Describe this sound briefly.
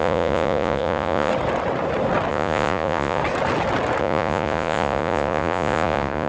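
SuperVia Series 400 electric train running at speed, heard from an open window as a steady rush of wheels on rail, with wind buffeting the microphone.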